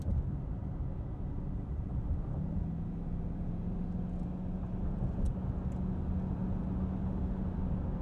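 Inside a vehicle at highway speed: steady road and engine noise, with a low engine hum that rises slightly in pitch about two and a half seconds in.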